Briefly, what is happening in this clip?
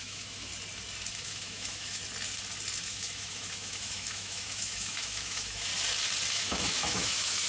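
Chanterelle mushrooms frying in olive oil in a wok.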